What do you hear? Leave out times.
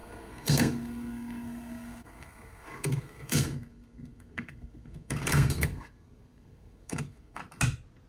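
The transport mechanism of a 1983 Pioneer KP-005 car cassette deck being worked: sharp clicks and clunks, about fifteen of them, spread irregularly through the stretch.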